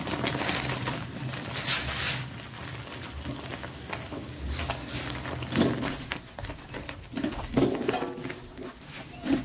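Spatula stirring and scraping spice paste frying in a wok, with the paste sizzling.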